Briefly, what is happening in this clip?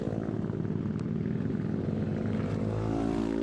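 Motor vehicle engines running on the road, probably motorcycles.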